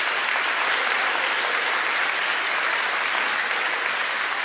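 Audience applauding, a steady, dense clapping that holds at an even level.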